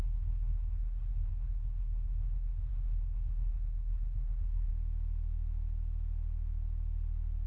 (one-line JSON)
{"title": "Poznan, at the office - fan", "date": "2012-07-27 19:53:00", "description": "a fan in my office makes a beautiful, rich, standing wave. recorder was placed on the side of the fan.", "latitude": "52.41", "longitude": "16.91", "altitude": "76", "timezone": "Europe/Warsaw"}